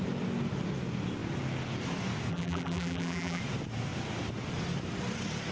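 Busy city road traffic: a steady rush of cars, trucks and motorcycles, with the low hum of engines passing below.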